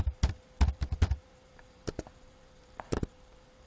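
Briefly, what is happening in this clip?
Computer keyboard typing in three short bursts, with single mouse clicks between them, over a faint steady hum.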